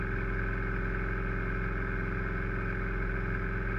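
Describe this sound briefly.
Grumman AA-5A Cheetah's four-cylinder Lycoming O-320 engine and propeller running steadily at constant power during the climb-out after take-off, heard from inside the cabin. The pitch holds steady throughout.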